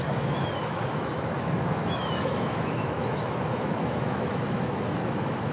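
Small birds chirping, a few short repeated slurred notes near the start and scattered brief chirps after, over a steady rushing background noise.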